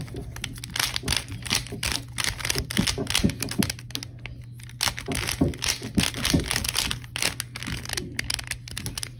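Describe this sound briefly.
Plastic layers of a 3x3 Rubik's cube clicking and clacking as it is turned rapidly by hand during a solve, in quick flurries of clicks broken by short pauses. A steady low hum runs underneath.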